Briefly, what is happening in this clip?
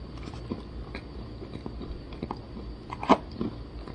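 A person biting into a large soft peanut butter cookie and chewing it with the mouth closed.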